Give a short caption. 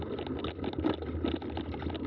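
Mountain bike rolling over a rough dirt track: a steady rumble of tyre and wind noise with frequent small rattles and knocks as the bike jolts over the ground.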